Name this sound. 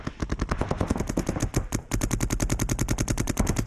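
paintball marker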